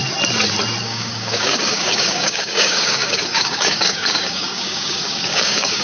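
Outdoor ambience: a steady high hiss with a few sharp clicks and taps, mostly in the middle and near the end, and a low hum that stops about a second in.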